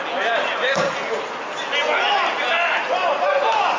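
Footballers shouting and calling to each other during open play, with one sharp thud of a football being kicked about a second in.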